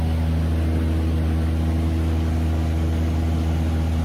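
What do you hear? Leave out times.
Light aircraft piston engine and propeller running steadily in level flight, heard from inside the cockpit as a loud, even low hum with a noisy rush on top.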